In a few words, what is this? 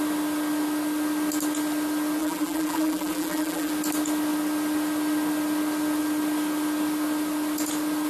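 mouse click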